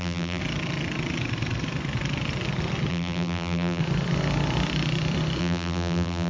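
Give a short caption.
Small vehicle engine running steadily close by, over the constant noise of street traffic and wind.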